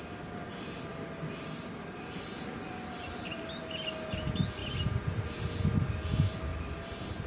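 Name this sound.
insects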